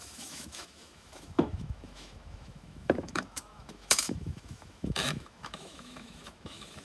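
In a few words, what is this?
metal bucket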